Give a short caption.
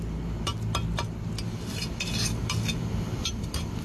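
Ice being chipped and broken off a refrigerated produce case's frozen coil and pan: rapid, irregular sharp clicks and clinks in clusters, over a steady low hum.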